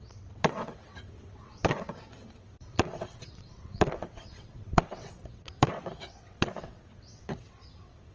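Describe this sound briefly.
Meat cleaver chopping raw chicken into pieces, through the bone, on a thick round wooden chopping block.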